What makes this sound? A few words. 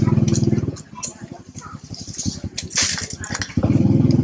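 engine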